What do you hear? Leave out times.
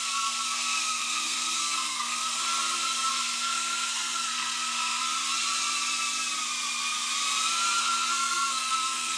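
Tiny whoop micro FPV quadcopter's motors and propellers whining steadily.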